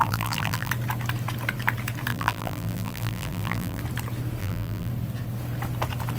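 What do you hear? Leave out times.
Small glass ink bottle's black screw cap being twisted off and handled.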